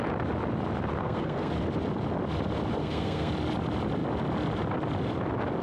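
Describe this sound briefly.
Wind noise on the microphone of a moving motorcycle, over its engine running at a steady pace.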